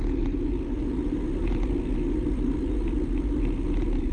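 Steady wind rush over a handlebar-mounted camera's microphone, with tyre and road noise, while a bicycle is ridden at speed.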